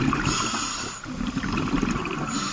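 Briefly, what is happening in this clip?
Scuba diver breathing through a regulator underwater.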